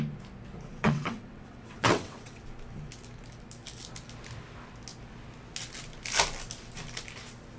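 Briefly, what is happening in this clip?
Foil trading-card pack and cardboard box being handled and the pack torn open: a few short, crisp crinkles and rustles of the wrapper and cards.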